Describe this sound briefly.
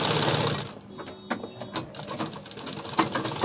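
Domestic sewing machine stitching a seam through lining fabric and buckram.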